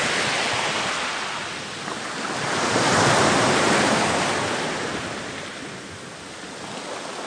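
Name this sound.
ocean waves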